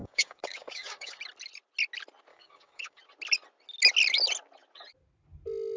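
Hushed, hissy whispers and squeaks close to the microphone. Then, about five and a half seconds in, a phone's ringback tone sounds twice in a quick double ring as an outgoing call rings through the speaker.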